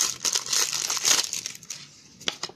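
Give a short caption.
Foil wrapper of a Topps Match Attax trading-card packet being torn open and crinkled in the hands.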